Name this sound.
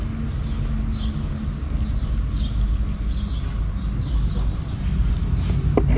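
vehicle engine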